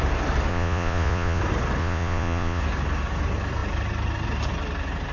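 Street noise: a steady low rumble under an even hiss, with no distinct events.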